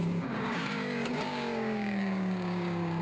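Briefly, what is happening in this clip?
Formula Le Mans prototype's V8 at racing speed, first heard from inside the cockpit as a loud, dense engine and wind noise.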